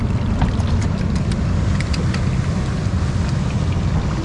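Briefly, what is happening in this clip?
Steady low rumble of wind buffeting the microphone aboard a small boat on open water, with a few faint clicks.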